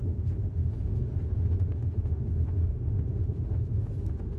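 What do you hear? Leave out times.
Steady low rumble of a car driving on a wet dirt road, heard from inside the cabin: tyre and engine noise, with a couple of faint ticks.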